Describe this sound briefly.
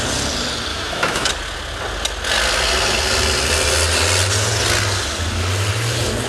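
School bus engine revving up and down over and over.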